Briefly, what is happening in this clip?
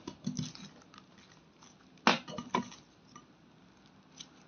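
Clear slime being stretched, folded and poked by hand in a glass dish, giving irregular wet pops, clicks and squelches.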